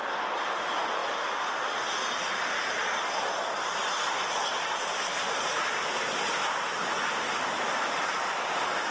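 McDonnell Douglas MD-80-series airliner's two rear-mounted Pratt & Whitney JT8D turbofans running at high power on the takeoff roll: loud, steady jet engine noise.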